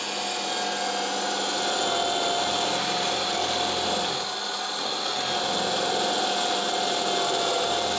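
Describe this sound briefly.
Benchtop drill press running and drilling holes in an aluminium profile, a steady motor hum with the cutting noise of the bit.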